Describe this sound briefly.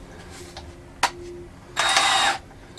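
Power drill being readied with a square-drive bit: a few small clicks as the bit is fitted in the chuck.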